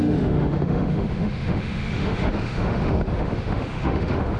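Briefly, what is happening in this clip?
A vehicle's steady low rumble, with wind buffeting the microphone.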